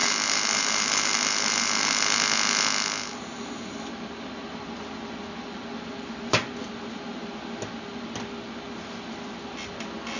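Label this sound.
TIG welder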